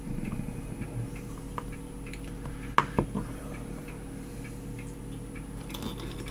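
Scattered light clicks and handling noise from a small circuit board with a rotary switch being turned over in the fingers, with one sharper click about two and a half seconds in, over a steady low hum.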